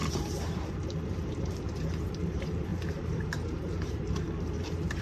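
Spatula stirring shaggy no-knead sourdough bread dough in a mixing bowl: soft squishing and scraping with a few light clicks, one sharper click about three and a half seconds in, over a steady low background hum.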